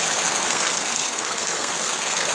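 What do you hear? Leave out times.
Steady heavy rain on a tin roof, with runoff pouring from the roof edge and a few sharper drop taps here and there.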